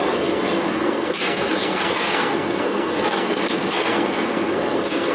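Hands pressing and shaping soft sabudana-and-potato dough around a filling: a few short, soft squishing rustles over a steady background hiss.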